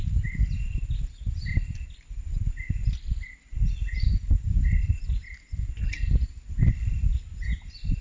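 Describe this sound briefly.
Tropical forest ambience: a steady high-pitched insect drone with a short chirping call repeated over and over.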